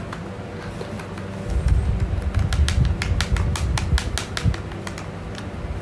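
Rapid, irregular clicking over a low rumble, densest from about two seconds in until about five seconds in.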